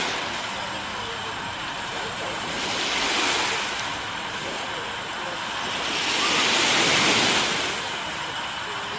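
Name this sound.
waves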